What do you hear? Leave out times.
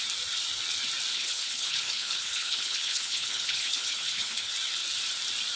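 Heavy rain falling steadily on a paved road, an even hiss of drops and running water.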